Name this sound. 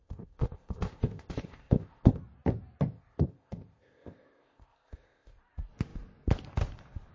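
knocking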